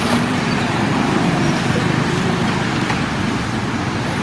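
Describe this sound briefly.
Steady background noise with a low hum of distant road traffic.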